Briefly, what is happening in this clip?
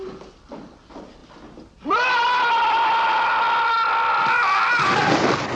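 A man screaming at the top of his voice.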